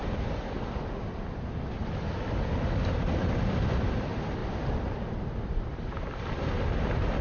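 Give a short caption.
Rough-sea surf.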